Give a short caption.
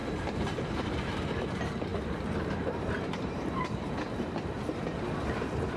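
Excursion train cars and caboose rolling past close by: a steady rumble of steel wheels on rail, with clicks over the rail joints and occasional brief high squeaks from the wheels.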